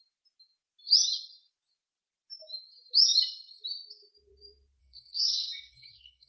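A small bird chirping in three short bursts of quick high notes: about a second in, around three seconds in and about five and a half seconds in.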